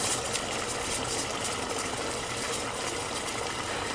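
Liquid nitrogen boiling steadily around a warm carnation dipped into it, a continuous bubbling hiss. The flower is still being chilled down towards the nitrogen's temperature.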